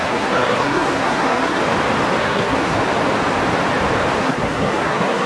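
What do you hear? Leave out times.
River water rushing steadily over a low concrete weir step, a continuous even rush of flowing water.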